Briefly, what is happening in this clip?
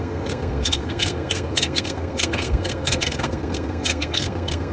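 Torque wrench ratcheting in quick runs of clicks, with short pauses between runs, as it tightens the nuts on ARP main studs in steps toward 60 ft-lb.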